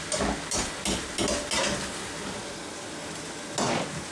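Spatula knocking and scraping against a non-stick wok as stir-fried noodles and vegetables are tossed: a run of quick knocks in the first two seconds and one more near the end, over a faint sizzle from the hot pan.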